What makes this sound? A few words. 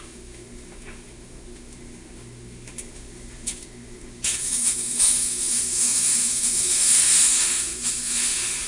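frying egg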